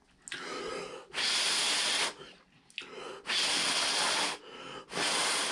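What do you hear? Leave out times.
A man blowing three hard breaths onto freshly melted plastic welded onto an RC truck body, to cool the weld so it sets and stays stuck down. Softer breaths come between the blows.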